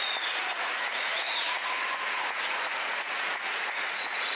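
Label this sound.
audience applause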